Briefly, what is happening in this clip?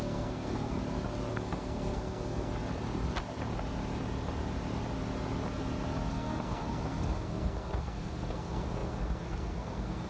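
Powerboat engine running steadily at speed, with the hull rushing over choppy water and wind buffeting the microphone.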